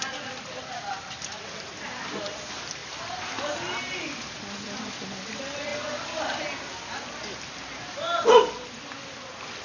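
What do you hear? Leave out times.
A dog barking a few times.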